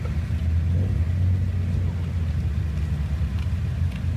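Nissan Skyline C210 'Japan' with a loud aftermarket muffler, its exhaust giving a low, steady rumble as the car pulls slowly away.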